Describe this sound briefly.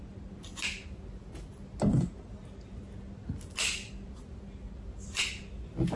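Kitchen scissors snipping tiny shrimp.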